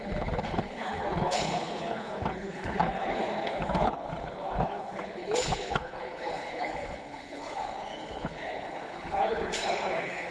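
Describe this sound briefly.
Background chatter of many voices in a large, echoing gym.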